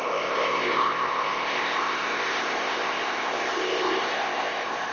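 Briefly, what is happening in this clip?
Siemens Vectron electric locomotive hauling loaded coal wagons, rolling slowly: a steady fan-like blower noise with several whining tones on top, drifting slightly lower in pitch.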